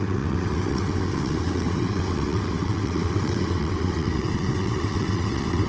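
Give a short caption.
Malkit 997 combine harvester running under load while cutting and threshing a rice crop: a steady mechanical drone with a higher whine that wavers slightly in pitch.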